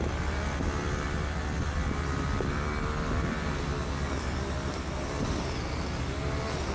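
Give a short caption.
Heavy diesel engines of a crawler crane and a semi truck running steadily under a lifted barge section: a constant low hum with a mid-pitched whine that wavers in pitch late on, and a few light knocks.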